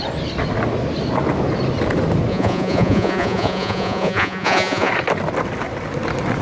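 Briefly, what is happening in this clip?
Skateboard wheels rolling over rough concrete.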